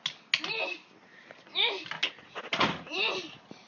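A child's high voice in short utterances, broken by a few sharp knocks, the loudest a little under three seconds in.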